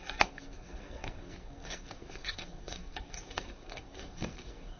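Small folded paper slips being handled and unfolded by hand, making irregular crisp crinkles and ticks of paper.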